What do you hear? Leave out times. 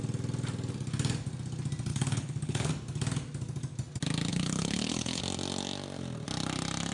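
Straight-piped 125 cc Tao Tao quad's single-cylinder engine running with no muffler: idling with several quick throttle blips.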